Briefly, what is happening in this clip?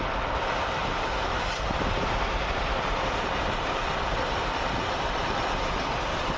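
Steady road and wind noise of a car driving at speed, heard from inside the moving car.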